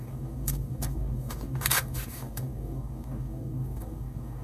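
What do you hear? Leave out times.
Crunching and crinkling as a plastic spoon digs into an open bag of chips loaded with cheese sauce and salsa: irregular sharp crunches over a steady low hum.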